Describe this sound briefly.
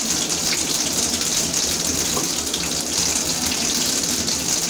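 Hot oil sizzling in a frying pan on a high gas flame, a steady hiss that slowly grows louder as spices are added.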